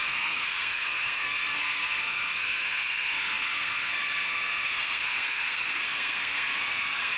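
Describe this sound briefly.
Handheld rotary tool spinning a small wheel against a brass lighter sleeve.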